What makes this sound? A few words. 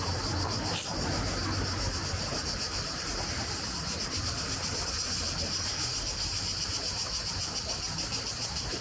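insects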